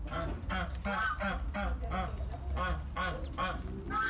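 Muscovy duck hen and her ducklings calling: a run of short, repeated calls, two to three a second, with a brief pause around the middle.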